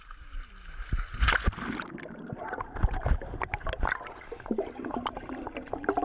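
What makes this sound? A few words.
pool water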